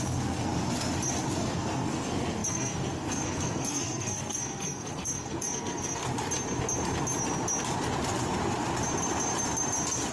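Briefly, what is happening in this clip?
Ride-on kiddie train running along its small track with a steady rumble.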